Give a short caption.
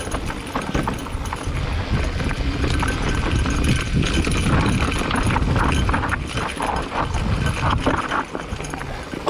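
Electric mountain bike, a Specialized Turbo Levo, rolling fast over a rocky trail: rapid, irregular knocking and rattling of tyres and bike over rock, with heavy wind rumble on the microphone.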